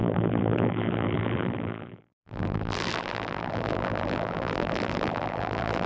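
Rushing traffic noise as a car drives past, cut off abruptly about one and a half seconds in. It is followed by a steady rush of wind on the microphone and road noise from a moving motorcycle.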